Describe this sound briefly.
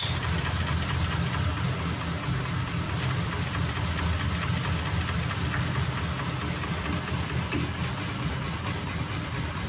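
Home-built magnet-driven crank mechanism running on small 12 V DC electric motors: a steady low hum and mechanical rattle from the motors and moving parts.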